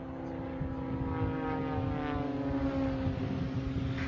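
Propeller airplane's engine running in flight overhead: a steady high engine note with overtones, some of them sagging slightly in pitch partway through.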